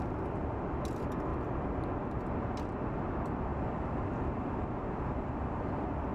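Steady airliner cabin noise in flight: a loud, even rush of engines and airflow. A few short crinkles or clicks of food wrapping being handled sound over it.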